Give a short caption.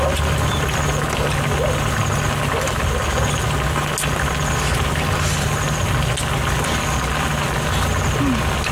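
Insects chirping in short repeated trills over a steady low rumble, with a few sharp clicks now and then.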